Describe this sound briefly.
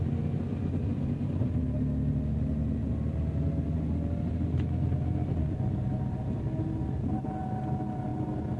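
MCW Metrobus double-decker's Cummins diesel engine running under way, heard from on board.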